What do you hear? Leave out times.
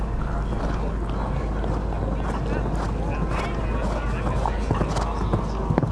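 Horse cantering on a sand arena, its hoofbeats heard as scattered soft thuds over a steady background of distant voices.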